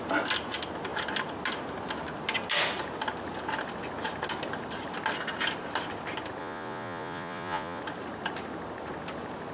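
Scattered small clicks and taps of screws and fingers against a plastic engine oil baffle plate as its screws are set and hand-threaded. One sharper click a little under two and a half seconds in; the clicks grow sparser in the second half.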